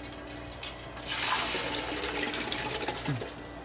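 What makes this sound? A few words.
pouring tomatoes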